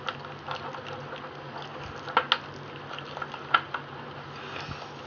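Wooden spoon stirring a thick spice paste in a bowl: soft squishing with irregular clicks and scrapes of the spoon against the bowl, the sharpest a little past two seconds and near four seconds in. A steady low hum runs underneath.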